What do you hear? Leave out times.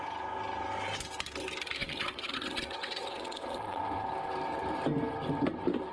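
Twin-shaft shredder running with a steady motor and gear hum while its cutters grab and crush a steel can.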